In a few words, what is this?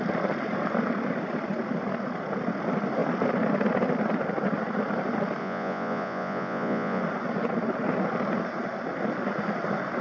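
propeller aircraft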